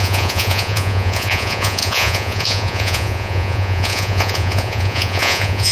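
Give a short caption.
Scattered light clicks, taps and rustles from a plastic packet of spring-roll (lumpia) pastry wrappers being handled, heard over a steady low hum.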